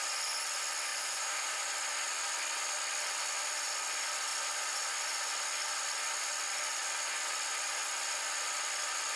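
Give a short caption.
Metal lathe running at a steady speed with a high whine, while a carbide-tipped boring bar cuts the inside of a spinning brass ring.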